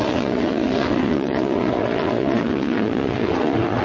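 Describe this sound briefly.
Jet noise from an F-4 Phantom II's twin J79 turbojets as it flies low overhead. The noise holds loud and steady, with a sweeping, phasing sound as the jet passes, and it dips briefly a couple of times.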